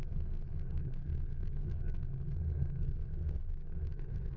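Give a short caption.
Steady low rumble of wind and road vibration on a handlebar-mounted action camera while riding a bicycle, with a couple of faint clicks.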